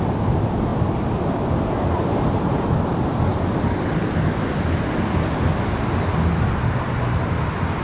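Steady rush of ocean surf washing onto a sandy beach, with wind buffeting the microphone and a low hum underneath that swells briefly near the end.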